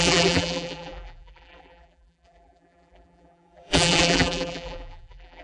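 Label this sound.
shotgun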